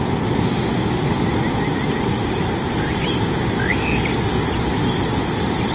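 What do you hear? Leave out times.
Steady low outdoor background noise with scattered short bird calls.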